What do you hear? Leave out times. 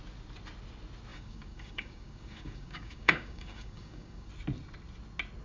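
Scattered sharp metal clicks and light taps as a Stanley Bedrock No. 608 hand plane is put back together, a screwdriver turning the screw in the wooden rear handle.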